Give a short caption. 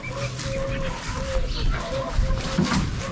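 Chickens clucking, with a short call repeated over and over, and a few sharp knocks.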